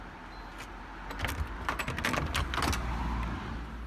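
Keys jangling, with a quick run of metallic clicks from the front door's lock and handle about halfway through as the door is opened.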